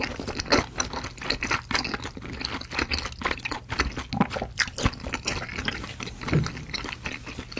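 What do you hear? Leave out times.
Close-up eating sounds of a person chewing saucy spicy rice cakes (tteokbokki), with wet mouth clicks throughout.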